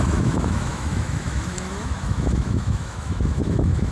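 Wind buffeting the microphone: irregular low rumbling thumps over a steady outdoor noise.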